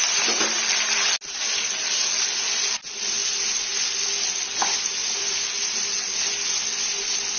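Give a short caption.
Cubes of raw papaya frying with onion in hot mustard oil in a pan: a steady sizzle, stirred with a wooden spatula.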